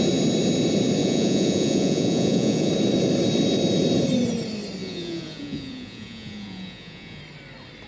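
Jakadofsky Pro 6000 turbine of a large scale model Aérospatiale Gazelle helicopter running steadily on the ground with its rotor turning, then throttled off a little over four seconds in: its whine and the rotor sound fall in pitch and fade as the turbine and rotor spin down.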